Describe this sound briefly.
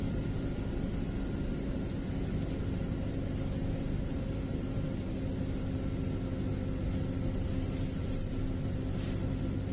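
LiAZ-4292.60 city bus under way: its engine and running gear give a steady, even hum with a faint high whine above it.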